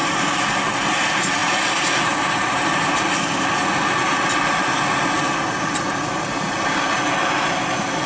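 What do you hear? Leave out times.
Handheld gas torch burning with a steady, loud hiss.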